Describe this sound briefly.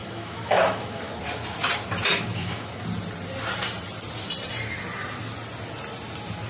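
Oil frying gently with dried red chillies and asafoetida in a nonstick kadai, a faint steady sizzle.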